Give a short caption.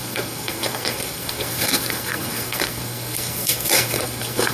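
Clear plastic lure packaging being handled and pried open, giving irregular crinkles, clicks and sharp snaps.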